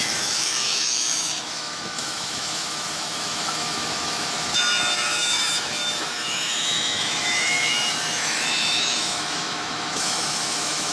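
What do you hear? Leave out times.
Waylong CNC tenoning machine's cutter spindles milling tenons on a curved wooden part: a continuous whine and cutting noise.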